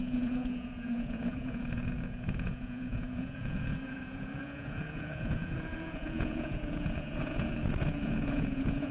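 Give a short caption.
Yamaha R6 600 cc inline-four running hard at racing revs, recorded on board with wind rushing over the microphone.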